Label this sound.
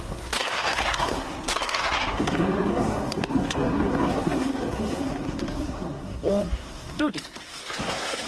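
duck hunt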